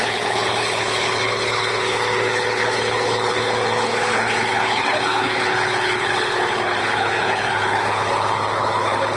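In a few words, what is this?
tractor engine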